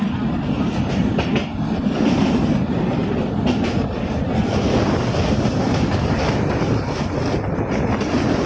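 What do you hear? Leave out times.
Moving local passenger train heard from a carriage window: a steady rumble and clatter of the wheels running on the rails.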